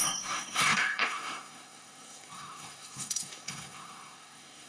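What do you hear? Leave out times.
Dishes and utensils knocking and clinking against each other.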